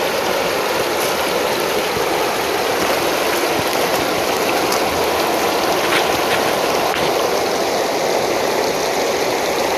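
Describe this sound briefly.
Shallow river water rushing steadily over a cobble riffle.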